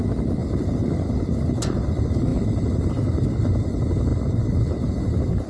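Hot-air balloon propane burner firing, a steady low rushing noise that quietens abruptly about five and a half seconds in as the burner is shut off.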